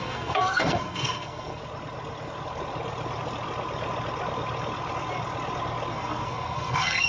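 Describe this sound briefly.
Heavy diesel engine running steadily at idle, with a few short knocks and clatters now and then.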